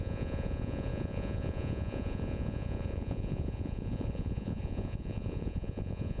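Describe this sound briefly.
Honda CBR600F3's inline-four engine running at high road speed under heavy wind rush.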